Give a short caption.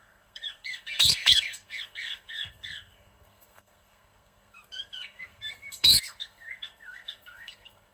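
Parrots calling: loud harsh squawks, singly and in quick pairs and threes, with rapid chattering and chirping between them.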